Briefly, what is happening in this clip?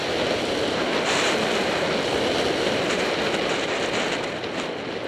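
Skis hissing and scraping over packed, groomed snow, mixed with wind rushing over the microphone, as a steady noise with a few brief swells.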